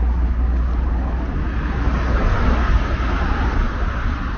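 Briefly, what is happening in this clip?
Street traffic.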